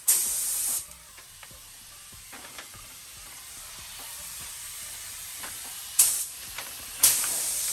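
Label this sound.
spray gun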